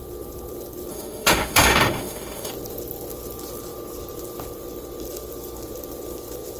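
Two sharp knocks close together about one and a half seconds in, the second trailing off briefly, over a faint steady hum.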